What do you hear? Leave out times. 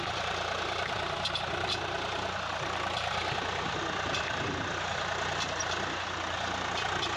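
Swaraj 843 tractor's three-cylinder diesel engine running steadily under load while it pulls a disc plough through hard, dry soil.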